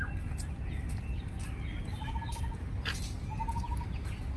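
Wild birds calling: a short, rapid trill of evenly spaced notes is repeated three times, about 1.4 seconds apart. Sharp chips and a falling whistle come near the start. Under them runs a steady low rumble.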